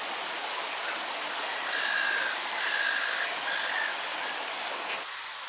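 Fountain spray splashing steadily into a pond, with a bird calling four or five times in short high notes about two to four seconds in. The water sound drops away near the end.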